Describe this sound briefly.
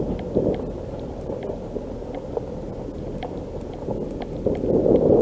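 Nissan Qashqai J11 driving slowly on a dirt track: a low steady rumble of engine and tyres on the gravel, with faint scattered clicks.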